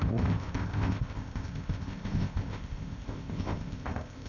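Wind buffeting the microphone as a low rumble, with a few irregular knocks and taps.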